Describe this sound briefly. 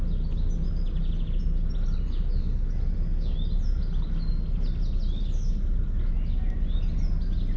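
Several small birds chirping and calling in quick, varied notes throughout, over a steady low rumble.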